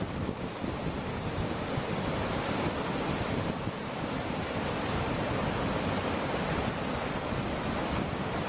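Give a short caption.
Mountain waterfall cascading over rock ledges: a steady, loud rush and splash of falling water.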